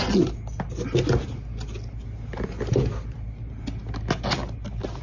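A cardboard shipping box being handled and opened by hand: irregular rustling and scraping with scattered clicks and taps.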